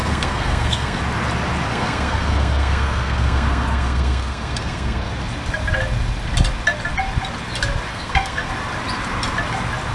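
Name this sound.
wind chime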